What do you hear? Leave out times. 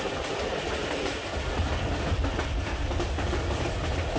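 Moving train with its wheels clattering steadily over the rail joints.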